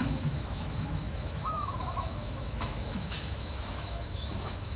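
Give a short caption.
Insects trilling steadily in a high pulsing chirr.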